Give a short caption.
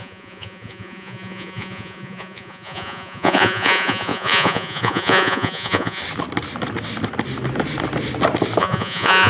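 Clear plastic seedling bags crinkling and rustling, with small taps and clicks as soil is pressed around lettuce seedlings.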